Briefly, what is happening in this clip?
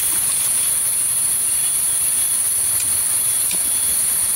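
Steady high-pitched drone of an insect chorus, with a few faint light clicks from dry twigs being handled.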